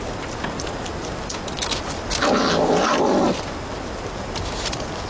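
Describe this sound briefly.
Steady hiss with scattered short scratches and scuffles from a pine marten and a badger moving and feeding on a wooden feeding table.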